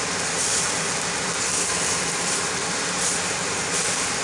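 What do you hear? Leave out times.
Kitchen range hood exhaust fan running steadily with a constant hum. Ramen noodles sizzle in a hot grill pan as a spatula presses them, and the hiss flares up in short spurts several times.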